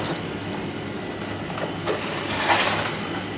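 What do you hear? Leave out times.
A kitchen knife cutting and scraping along a whole fish on a plastic cutting board as the fillet is freed along the dorsal fin: four short scraping strokes.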